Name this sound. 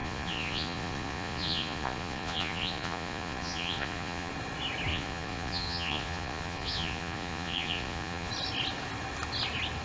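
bird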